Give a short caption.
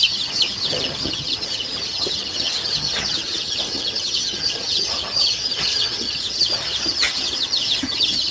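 A large batch of day-old chicks peeping all at once: a dense, unbroken chorus of short, high-pitched falling peeps overlapping one another.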